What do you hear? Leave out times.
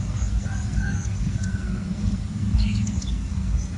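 Birds calling in open country: high, rapid trills and chirps repeat several times.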